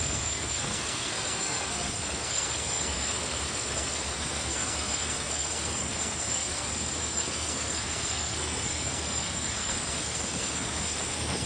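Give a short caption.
Powerful high-speed boat engines running flat out, a loud, deep, steady drone mixed with rushing wind and water spray.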